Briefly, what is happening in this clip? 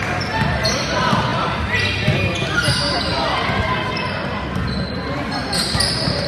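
A basketball bouncing on the court, with players and spectators calling out, all echoing in a large gym.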